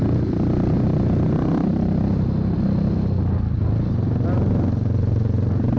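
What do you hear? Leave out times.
Dirt bike engine running steadily while the bike is ridden at low speed over a rough dirt track, heard loud and close from the rider's position.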